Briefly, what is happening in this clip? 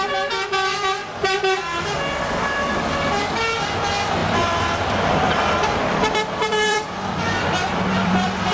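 Heavy trucks driving past one after another, diesel engines running, with air horns sounding repeatedly.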